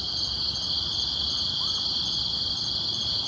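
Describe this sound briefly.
Chorus of insects in the forest, a steady high-pitched trilling in several overlapping pitches.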